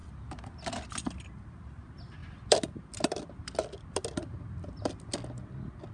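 A small plastic mini trash bin clattering in the claw of a hand-held grabber pole as it is lifted, tipped and set back down on the pavement: a string of light plastic clicks and knocks, the sharpest about two and a half seconds in.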